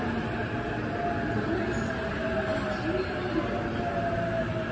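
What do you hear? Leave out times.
JR E353 series limited express electric train running alongside the platform. Its motor whine falls slowly in pitch over the rumble of the wheels as it slows.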